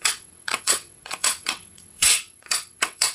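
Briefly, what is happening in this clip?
Stoeger STR-9S Combat pistol being worked by hand.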